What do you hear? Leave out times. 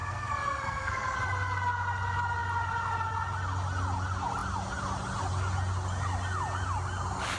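Emergency vehicle siren.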